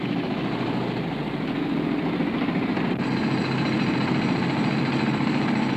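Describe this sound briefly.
Construction din under a house's foundations: a dense, steady, rattling machine noise that grows gradually louder.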